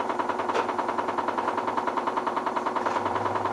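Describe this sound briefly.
LG F1222TD direct-drive washing machine running: a steady motor whine with a fast, even pulsing.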